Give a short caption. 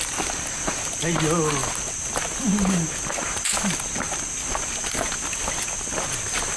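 Footsteps of several people walking on a paved trail scattered with dry leaves, a steady run of scuffs and light crunches, with faint voices now and then in the distance.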